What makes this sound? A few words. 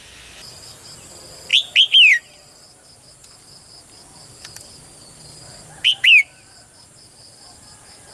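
bulbul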